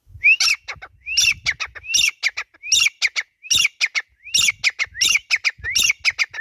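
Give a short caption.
Grey francolin calling.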